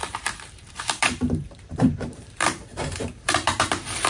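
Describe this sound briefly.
Bubble wrap and plastic packaging crinkling and rustling as a snare drum is worked up out of its cardboard box, with a few dull knocks along the way.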